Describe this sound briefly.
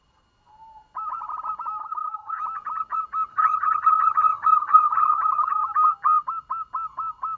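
Female zebra dove (perkutut) calling to a male.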